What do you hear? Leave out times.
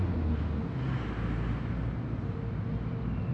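Road traffic going by.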